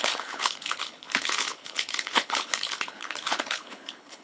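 Crinkly packaging wrapper of a blind-bag mystery-mini figure being crumpled and torn open, a dense run of irregular crackles that stops near the end.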